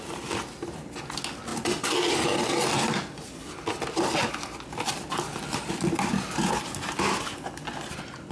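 Utility knife slitting the packing tape on a cardboard box, with a rasping stretch about one and a half seconds in, then the cardboard flaps being pulled open with scrapes and sharp knocks.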